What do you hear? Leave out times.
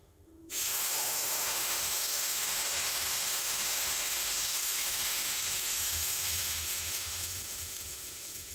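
Instant rava dosa batter hitting a hot tawa and sizzling.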